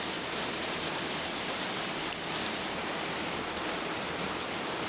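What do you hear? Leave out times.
Shallow, rocky stream rushing over stones: a steady, unbroken noise of running water.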